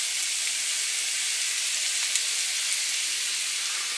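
Redfish and breadcrumb stuffing sizzling in a hot pan: a steady, even hiss of frying.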